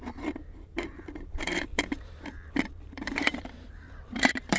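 Metal pressure cooker lid being fitted and twisted shut, scraping and clicking against the pot's rim again and again.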